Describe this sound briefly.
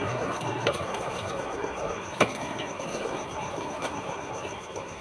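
A pot of lablab beans at a boil over a wood fire, the water bubbling and the burning wood giving a few sharp crackles.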